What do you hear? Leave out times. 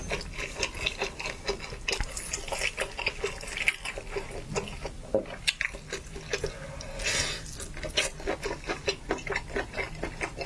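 Close-miked wet chewing and slurping as a person eats food from skewers: a dense run of small wet clicks, smacks and sucking sounds.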